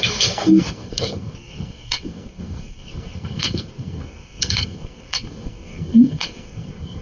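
Computer mouse clicking: about six faint, sharp single clicks a second or so apart, with a quick double click in the middle, as slides are navigated through a right-click menu.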